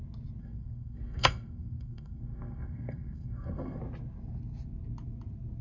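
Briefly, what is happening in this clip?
Toy packaging being handled and opened by hand. First come a few sharp clicks over a low hum.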